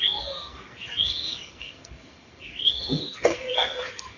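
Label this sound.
animal chirps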